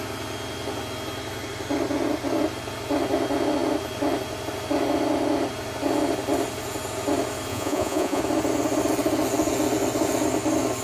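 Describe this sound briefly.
Minleaf ML-MS1 mini table saw's small motor switched on and running steadily, its blade cutting through 4 mm plywood in a series of passes.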